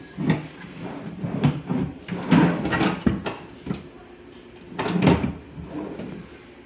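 Plywood drawers being pulled open and pushed shut several times, the wood scraping as they slide, with sharp knocks as they bump home.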